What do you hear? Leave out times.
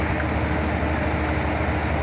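A machine's engine running steadily on the building site, an even drone with a constant hum.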